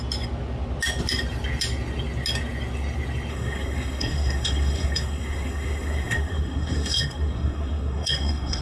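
A spoon clinking against a ceramic bowl and the pan as soaked shiitake mushroom slices are laid in the pan: about seven sharp clinks scattered through, the loudest just over half a second in and near the end, some leaving a ringing tone for a few seconds. A low steady hum lies underneath.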